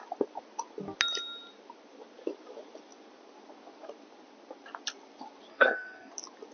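Ceramic tableware clinking: two ringing clinks from the white porcelain bowl and plates, one about a second in and a second one near six seconds. Faint clicks and eating noises fall in between.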